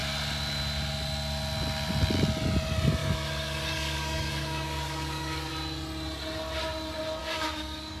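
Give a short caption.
Electric RC helicopter (Align T-Rex 700E) in flight: a steady whine of main rotor and motor, its pitch sweeping down and back up as it flies past.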